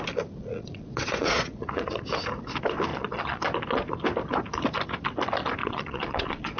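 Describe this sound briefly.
Close-miked eating sounds of a person chewing and biting mushrooms in a spicy sauce.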